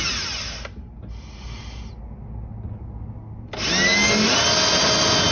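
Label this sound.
power drill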